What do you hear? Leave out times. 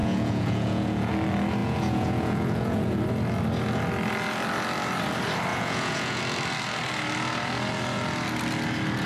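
Lifted 4x4 mud truck's engine revving hard, rising and falling in pitch again and again as its big tires churn through deep mud.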